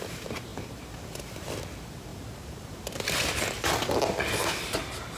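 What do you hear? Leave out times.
Pages of a paperback picture book being handled and turned: paper rustling and flapping, with a couple of sharp snaps.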